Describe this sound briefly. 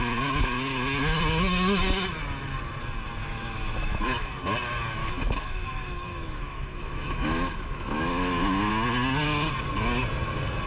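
Motocross bike engine revving hard and easing off through a lap, its pitch climbing and dropping again and again as the rider opens and closes the throttle and shifts gears.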